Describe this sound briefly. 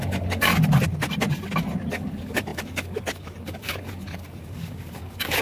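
Bricklaying.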